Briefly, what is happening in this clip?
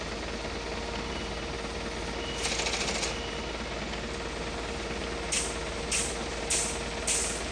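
Steady industrial machinery noise with a constant hum, broken by two short hisses and by two runs of sharp bangs.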